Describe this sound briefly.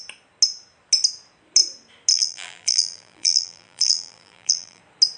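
Lovebird ngekek: a few sharp single calls.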